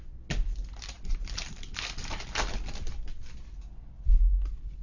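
Trading cards rustling and sliding against each other as they are flipped through by hand, a dense crackling shuffle that is loudest in the middle. A dull low bump comes about four seconds in.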